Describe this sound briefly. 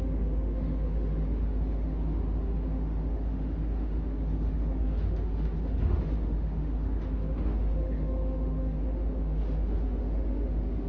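ZiU-682V-012 trolleybus running under way with a steady low rumble and a steady electric whine, with a few knocks from the body.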